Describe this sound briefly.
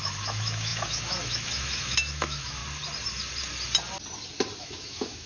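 Metal spoon knocking and scraping against a metal pot and wok while cooking, over a steady sizzling hiss; the knocks come irregularly through the first two-thirds.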